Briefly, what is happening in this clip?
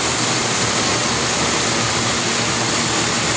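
Twin Scania 12-litre six-cylinder diesel engines of a fast planing powerboat running steadily under heavy load, with a loud rush of wind and water over the hull.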